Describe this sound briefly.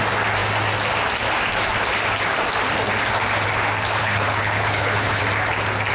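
Audience applauding steadily, a dense patter of many hands clapping, over a low steady hum.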